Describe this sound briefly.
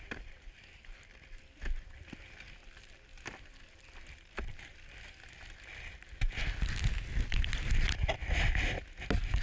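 Skis running through fresh powder snow: a steady hiss, with several louder rushing stretches and a few sharp clicks.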